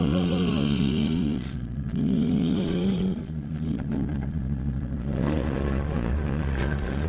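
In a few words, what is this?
ATV engine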